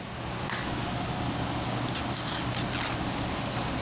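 Vinyl wrap film being worked over a car door panel: one sharp click about a second in, then a few short scratchy rustles over the next second.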